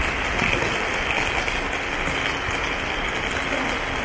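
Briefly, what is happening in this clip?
Steady hiss of heavy rain.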